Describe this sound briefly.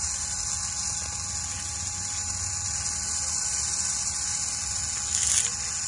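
Small electric rotisserie motor running steadily, turning the spit, a hum with a few thin steady tones over a low rumble.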